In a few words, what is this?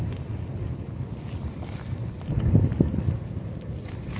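wind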